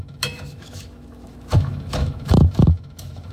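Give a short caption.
Stirring and tossing chopped vegetables and ground meat in a large stainless steel pan with a spatula.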